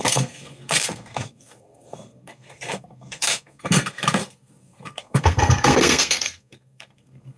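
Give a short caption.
Clicks and small knocks of a screwdriver and the plastic housing of a cordless nailer being taken apart.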